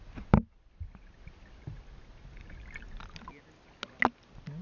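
Water sloshing and splashing around a partly submerged action camera, with a sharp knock about half a second in and another just after four seconds.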